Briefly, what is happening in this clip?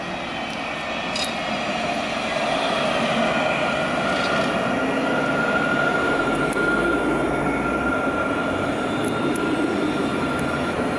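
Alstom Citadis tram running in and drawing up at a stop.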